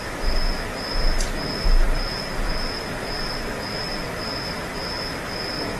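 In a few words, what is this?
chirp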